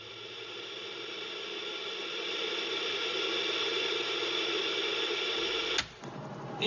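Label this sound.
television static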